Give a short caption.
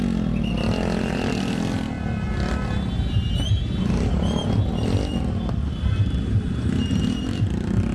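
Loud road traffic dominated by motorcycle engines, with short high-pitched toots scattered through.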